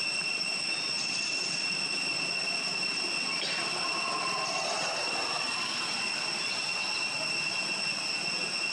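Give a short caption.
A steady, high-pitched insect drone holding one unchanging tone with an overtone above it. A few faint clicks sound over it.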